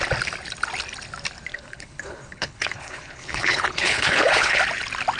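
Shallow river water splashing and trickling as it is disturbed by someone reaching or stepping into it, with a louder spell of splashing around three and a half seconds in.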